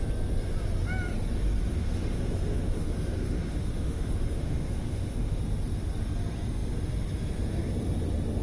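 Cat purring steadily, a low rumble close to the microphone.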